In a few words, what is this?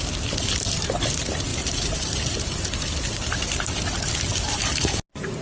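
water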